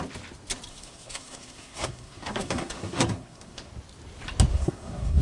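Refrigerator being rummaged: light clicks and knocks as items are moved inside, then the door swung shut with a low thud near the end, followed by a second, longer low thump.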